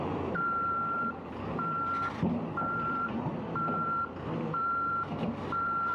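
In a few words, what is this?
backhoe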